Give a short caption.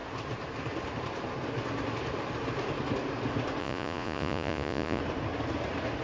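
Model train running on the layout's track.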